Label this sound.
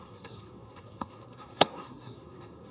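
tennis racket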